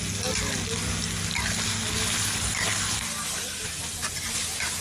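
Beef chunks sizzling in a metal wok while a metal spatula stirs them, with several sharp scrapes and clinks of the spatula against the wok.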